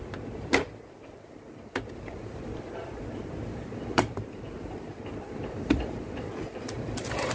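White plastic folding bed tray being opened out: single sharp plastic clicks and knocks a second or two apart as it is handled, then a quick run of clicks and rustling near the end as food on paper is set down on it.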